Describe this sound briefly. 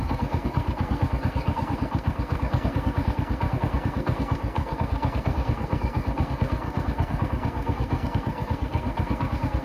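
A vehicle engine idling steadily: a fast, even pulse under a steady hum.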